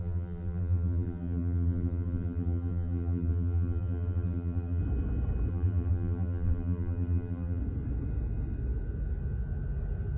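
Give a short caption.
Airbus A320-214's CFM56-5B4/P turbofans spooling up to takeoff thrust, heard inside the cabin over the wing.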